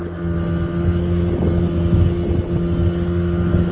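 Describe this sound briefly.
Speedboat engine running steadily under way, a constant drone over the rush of water past the hull.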